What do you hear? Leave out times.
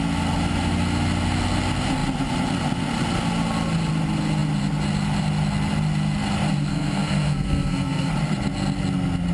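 Un-silenced Caterham R300 engine heard onboard at full track pace.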